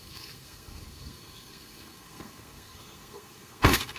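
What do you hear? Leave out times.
An SUV's rear tailgate swung down and slammed shut.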